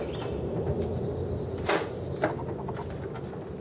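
Handling a SATA cable inside a desktop PC case: one sharp plastic click about two seconds in, then a softer click half a second later, over a faint steady background hiss.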